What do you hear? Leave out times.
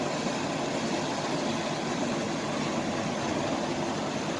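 Walk-behind, engine-driven surface grinder running steadily, its grinding head working leftover asphalt off a concrete bridge deck.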